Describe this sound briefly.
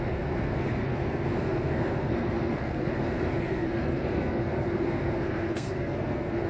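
Rubber-tyred Paris Métro line 4 train running steadily through a tunnel, heard from inside at the front.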